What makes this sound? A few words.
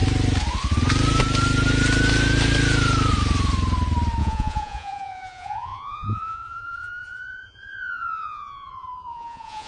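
siren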